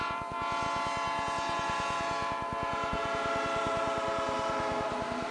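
Southern Pacific freight train passing, its diesel locomotives and then boxcars rolling by, with a steady high-pitched whine of several tones over a fast, even throb.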